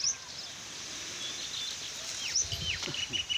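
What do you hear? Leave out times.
Small birds chirping outdoors.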